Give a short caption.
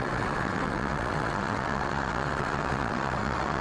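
De Havilland Canada Dash 8 turboprop running on the ramp.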